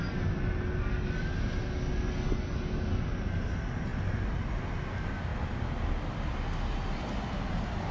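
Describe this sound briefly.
Street traffic on a city avenue: a steady rumble of car engines and tyres.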